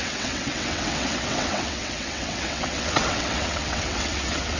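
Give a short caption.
Steady rush of a small mountain stream.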